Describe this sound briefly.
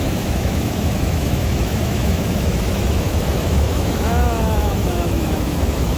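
Loud, steady rush of water falling over rocks.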